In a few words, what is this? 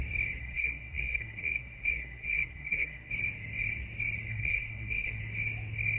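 cricket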